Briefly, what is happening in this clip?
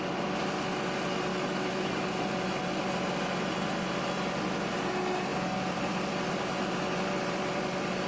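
Fire brigade aerial ladder truck's engine running steadily with a few constant tones while the turntable ladder is worked.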